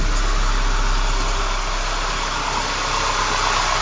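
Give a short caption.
The stage-3-tuned turbo engine of a Skoda Octavia A5 running at idle just after starting, with the engine cut in for an automatic-transmission fluid flush.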